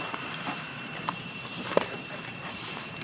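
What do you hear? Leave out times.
Steady, high chirring of insects in the undergrowth, with three sharp clicks and soft rustles of dry leaves.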